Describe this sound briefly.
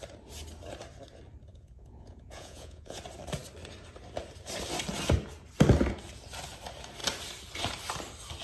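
A DVD box set's cardboard slipcase and disc packs being slid out and handled: scraping, sliding and rustling of card and plastic.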